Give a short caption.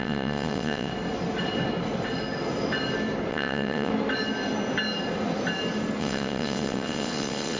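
Excursion train headed by F-unit diesel locomotives rolling past, its wheels squealing on the rails with steady high-pitched tones.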